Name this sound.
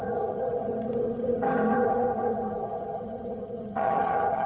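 bell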